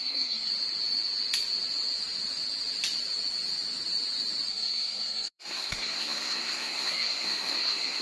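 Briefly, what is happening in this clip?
Night forest ambience: insects, crickets by their sound, keep up a steady high chirring over the rushing of a stream.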